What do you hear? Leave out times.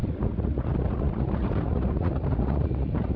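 Loud, steady wind buffeting the microphone of a camera on a moving motorcycle.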